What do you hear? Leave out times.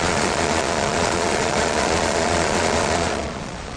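Automatic car wash machine running.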